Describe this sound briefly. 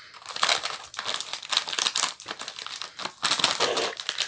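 Snack packets crinkling as they are handled and pulled at.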